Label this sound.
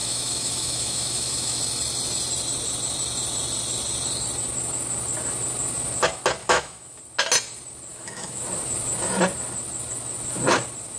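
TIG welder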